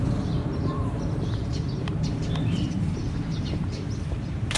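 Small birds chirping on and off over a steady low background noise, with a sharp click near the end.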